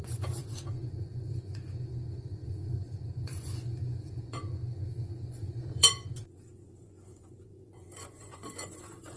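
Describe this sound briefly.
A metal spoon and a coil whisk clinking and tapping against a glass jar and a glass mixing bowl during mixing, in scattered single clicks and short clusters.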